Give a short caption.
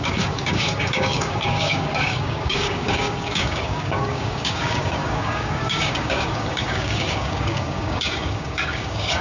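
Stir-frying in a large wok: a metal ladle scraping and clacking against the pan at an uneven pace while the food sizzles in hot oil.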